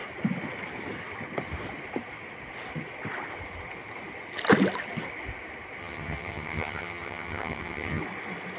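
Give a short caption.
A small canoe-like boat being paddled: water swishing and gurgling against the hull, with irregular splashes or knocks from the paddle strokes.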